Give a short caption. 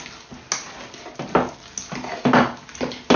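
A metal utensil knocking and scraping against a glass bowl in irregular strokes while butter is worked into mashed potatoes.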